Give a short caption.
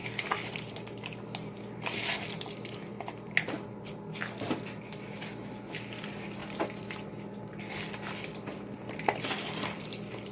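Irregular wet squishing and smacking of a hand mixing seasoned raw chicken pieces and chopped vegetables in a bowl, over a steady low hum.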